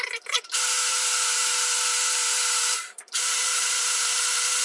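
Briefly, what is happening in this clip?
Bench drill press running with a tapping head, cutting M6 threads in a metal flange.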